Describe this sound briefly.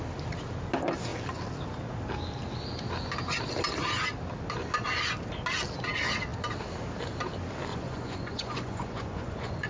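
Cutlery clinking and scraping against bowls and a cast-iron pot-lid griddle during eating, in scattered short clicks and a few longer scrapes, over a steady background hiss.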